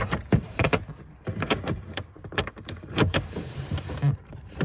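Hard plastic clicking and knocking as a fuse panel cover is pried and worked loose under the dashboard, with a few sharp snaps in the first second and lighter scattered clicks after.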